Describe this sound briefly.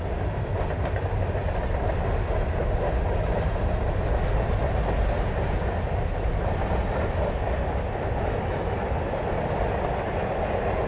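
Freight cars rolling past.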